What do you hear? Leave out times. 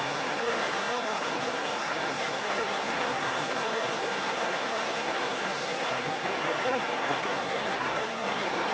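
Manual metal lathe running under load, a carbide insert turning a 4140 steel shaft: a steady mechanical whir with several constant tones from the spindle drive over the cutting noise.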